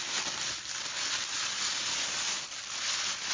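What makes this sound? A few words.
tissue paper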